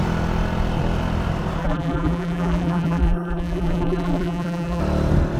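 Motorcycle engine running steadily while riding in city traffic, its low hum under a constant rushing noise.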